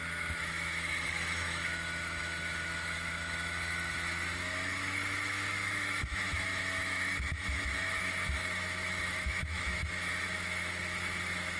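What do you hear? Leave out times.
1988 Ski-Doo Safari Citation 250 snowmobile's two-stroke engine running under way.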